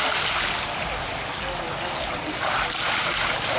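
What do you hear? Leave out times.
Water splashing as cattle are washed.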